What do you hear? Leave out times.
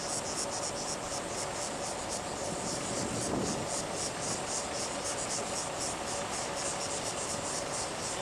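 Insects chirring in a fast, even, high-pitched pulsing trill.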